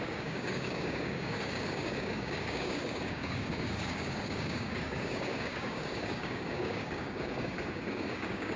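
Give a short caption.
Double-stack intermodal train's well cars rolling past on steel wheels and rail.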